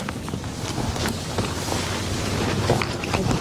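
Footsteps and the rustle of bracken and ferns brushing against legs and body as people push through dense undergrowth, with scattered small cracks.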